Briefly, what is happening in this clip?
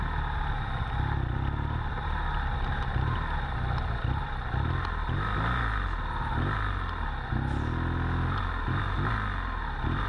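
BMW GS motorcycle engine running under way, its revs rising and falling repeatedly with throttle and gear changes, with wind rushing over the microphone.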